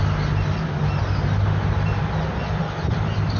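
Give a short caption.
Birds chirping and whistling on and off over a steady low rumble.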